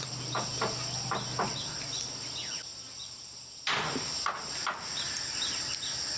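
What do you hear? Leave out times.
Steady high-pitched insect buzz with many short repeated chirps, broken by several sharp knocks.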